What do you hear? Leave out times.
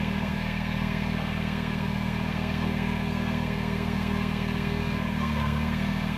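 Kubota BX23S compact tractor's three-cylinder diesel engine running steadily.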